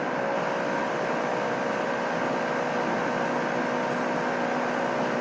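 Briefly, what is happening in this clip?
Steady faint hiss with a low mains-type hum: the recording's background noise during a pause, with no other sound.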